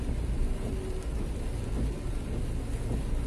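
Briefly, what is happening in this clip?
City street traffic in the rain.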